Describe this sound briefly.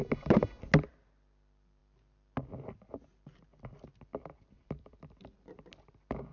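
Taps, knocks and light thumps of things being handled on a wooden lectern.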